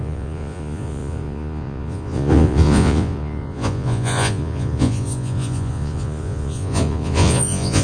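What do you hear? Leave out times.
Drink vending machine dispensing a plastic bottle.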